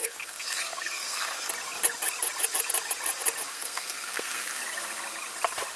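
Triangular hand file rasping across the teeth of a Silky Sugoi pull-saw blade clamped in a steel bench vise, in short quick strokes several times a second, sharpening the dull teeth one by one.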